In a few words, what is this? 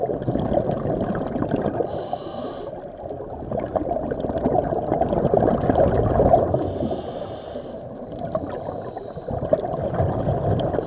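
underwater breathing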